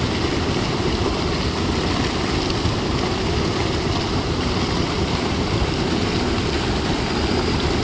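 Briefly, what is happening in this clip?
Steady wind rumble on an action camera's microphone, over river water lapping at the bank.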